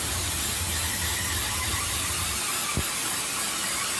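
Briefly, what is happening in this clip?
High-pressure steam jet from an Optima CMF diesel steamer's wand hissing steadily as it blasts an air-conditioner condenser coil, with a low steady hum underneath.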